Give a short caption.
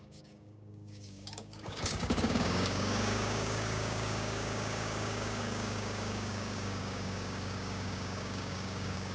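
Honda HRR216 lawn mower's GCV160 single-cylinder four-stroke engine starting: a few clicks.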